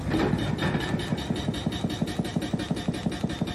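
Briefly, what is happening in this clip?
Hydraulic breaker hammer on a Caterpillar excavator pounding rock.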